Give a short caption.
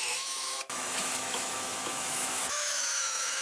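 Electric drill boring down through a wooden handle to drill out its metal rivets, the motor's pitch rising and falling as the bit bites.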